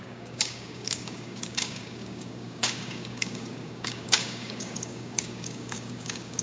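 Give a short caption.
Rifle drill: irregular sharp slaps, clicks and rattles of hands striking, spinning and catching rifles, with a few louder smacks that ring off the hard walls of a large hall.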